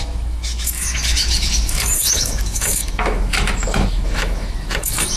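Small birds chirping: many short, sharp, high chirps and a few quick gliding notes, over a low steady rumble.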